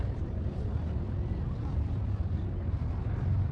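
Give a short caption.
Wind buffeting the microphone, a steady low rumble.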